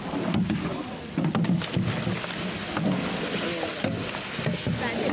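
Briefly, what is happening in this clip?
Long metal spatulas stirring and scraping through a big steel tray of frying spices and mashed burnt eggplant, with occasional sharp knocks against the pan over a steady hiss of frying.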